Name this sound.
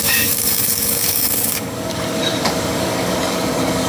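arc welder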